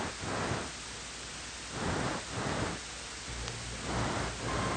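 Hiss and low hum of an old tape soundtrack, swelling and fading every couple of seconds. Near the end comes a short steady beep, the cue to advance to the next slide.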